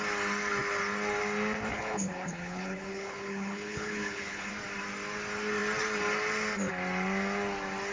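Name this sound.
car engine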